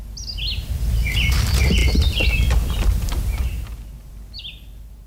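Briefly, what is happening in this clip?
Small birds chirping over and over in short, falling chirps.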